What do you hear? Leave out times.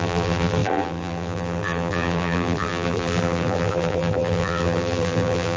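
A metal spatula scraping and clacking against a wok as rice is stir-fried over a gas flame, with the food sizzling. A steady hum runs underneath, dipping briefly a few times.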